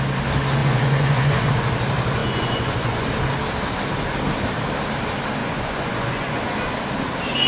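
Steady rushing background noise with a low hum that fades out after about three and a half seconds.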